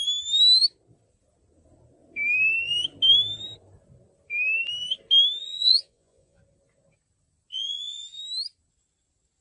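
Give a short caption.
Oriental magpie-robin singing.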